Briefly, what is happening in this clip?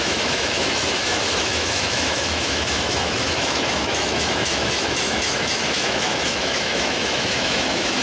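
Freight train's wagons and tank cars rolling past: a steady rumble with fast, regular clickety-clack of wheels over rail joints.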